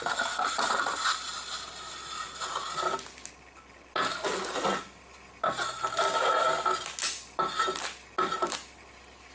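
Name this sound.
trowel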